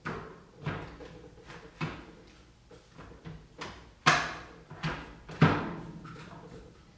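Hard plastic knocks and clunks as a battery pack is pushed and knocked into the battery bay of an Echo 58V cordless chainsaw: a series of sharp knocks, the loudest two about four and a half and nearly six seconds in.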